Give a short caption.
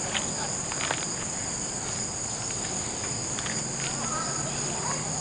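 A steady, high chorus of insects, with irregular footsteps and small crunches on a dirt trail strewn with leaves and twigs.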